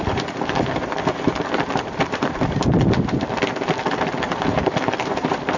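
Wind buffeting the microphone, a steady rushing noise full of irregular crackles.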